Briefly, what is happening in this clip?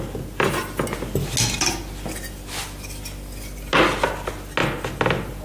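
Steel combination square, pencil and lengths of timber being set down and shifted on a wooden workbench during marking out: scattered sharp clacks and knocks with some rubbing.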